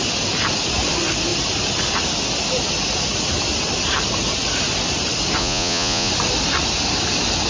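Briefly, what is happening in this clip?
Steady outdoor hiss of open-air garden ambience.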